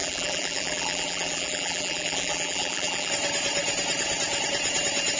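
A motor running with a fast, even pulse under a steady high hiss, supplying a paint spray gun that is spraying paint.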